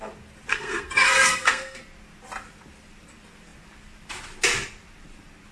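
The printhead carriage cover of a UV flatbed printer being lifted off and handled: a few light knocks, then a louder scraping clatter about a half to one and a half seconds in, and another knock near the end.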